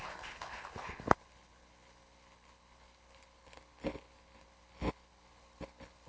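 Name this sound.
mains hum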